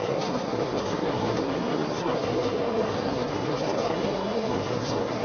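Steady drone of industrial plant machinery: an even rushing hum with a constant low tone held under it, and a few faint ticks.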